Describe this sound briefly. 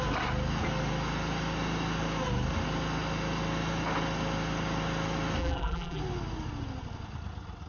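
Small engine of a Chinese tracked stand-on mini skid steer running steadily with a steady whine while the machine is driven, with a few sharp knocks along the way.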